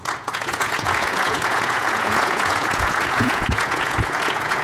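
Audience applauding, swelling within the first second and then holding steady, with a few low thumps partway through.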